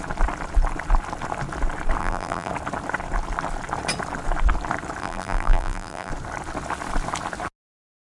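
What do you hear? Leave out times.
Tirunelveli halwa mixture of wheat milk and sugar bubbling as it cooks down in a miniature steel pan, with occasional low bumps.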